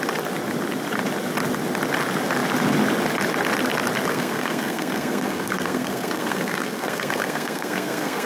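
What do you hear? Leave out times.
Steady rain with many sharp drop ticks, pattering on a window.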